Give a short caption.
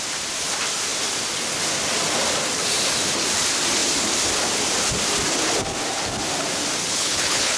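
Typhoon-force wind and driving rain blowing in strong gusts, with heavy wind buffeting on the microphone and a few low thumps.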